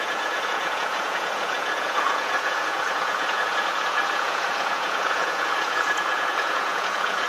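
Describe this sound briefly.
Boat engine running steadily, a constant even drone.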